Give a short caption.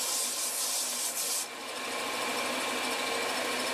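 Vertical belt sander running steadily, with a rubber recoil pad on the butt of a wooden rifle stock pressed against the belt to grind it to shape. The sound starts abruptly and dips briefly a few times as the work is shifted on the belt.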